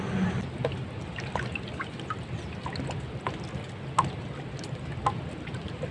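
Water lapping and trickling against the hull of a small boat, with scattered light drips and ticks.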